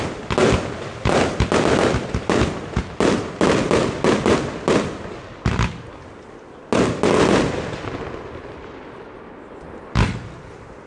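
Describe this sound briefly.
A fireworks battery firing shot after shot: a fast cluster of launch thumps and breaking bursts.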